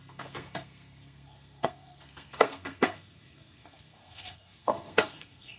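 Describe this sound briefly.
Metal clinks and knocks of a chainsaw chain, bar and side cover being handled and fitted onto a Stihl 070, with chickens clucking in the background.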